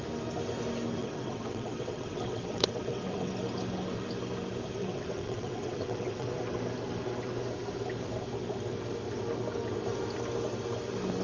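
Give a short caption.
Steady trickle and burble of aquarium water.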